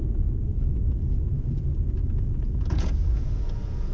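Low, steady rumble of a car rolling slowly, heard from inside its cabin, with a brief hiss about three seconds in.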